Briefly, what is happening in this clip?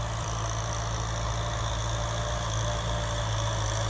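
Kubota tractor's diesel engine running steadily, growing louder as the tractor draws closer.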